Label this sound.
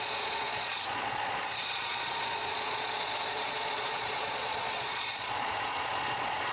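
belt sander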